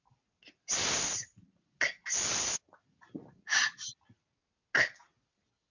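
A girl reciting isolated phonogram sounds one at a time: two long hissed sounds about a second and two seconds in, with short clipped consonant sounds between and after them.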